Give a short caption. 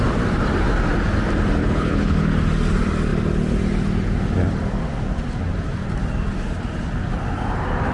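Motor vehicle running past.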